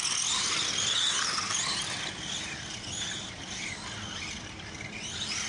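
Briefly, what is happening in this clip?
Several radio-controlled cars' small motors whining at high revs, the pitch rising and falling as they speed up and slow down around the dirt track.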